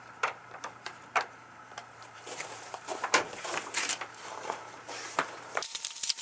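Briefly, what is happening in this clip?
Masking tape being pulled off the roll and pressed along a camper van's lower body: irregular crackling and clicks.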